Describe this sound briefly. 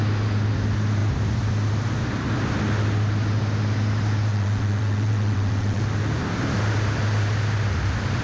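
Aeroprakt A22 ultralight's engine and propeller droning steadily in flight, heard from a wing-mounted camera with heavy wind rush over the microphone.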